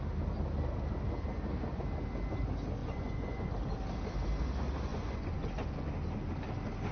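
Heavy diesel earthmoving machinery running: a loud, steady, rumbling engine noise with no pauses.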